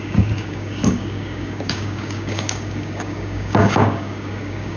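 Scattered knocks and clinks of a bowl and kitchen utensils being handled and set down on a counter and plastic cutting board, the loudest a pair of knocks close together about four seconds in.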